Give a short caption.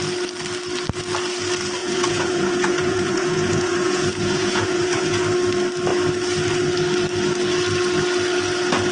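Steady whir of a running motor with a constant hum, over the sizzle of flowering chives and black fungus frying in a wok.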